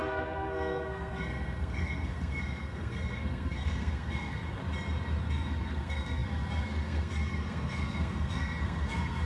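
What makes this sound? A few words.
train horn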